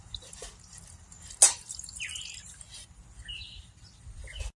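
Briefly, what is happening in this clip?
Gloved hand working a sponge in a cut-open plastic jug of liquid weed killer: scattered drips, squishes and a few sharp plastic clicks.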